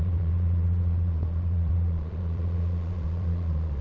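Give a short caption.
Steady low rumble of wind and rolling noise on a bicycle-mounted camera while riding a gravel path.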